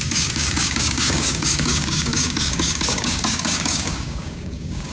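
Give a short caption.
Hand-held trigger spray bottle squirting cleaner onto a stainless-steel restroom partition.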